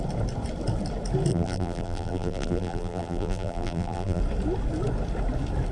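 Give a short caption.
Scuba diver breathing underwater, heard through a camera's underwater housing.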